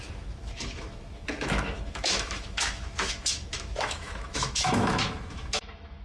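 Irregular sharp knocks and clicks of household movement, with a heavier thud about five seconds in, then quiet.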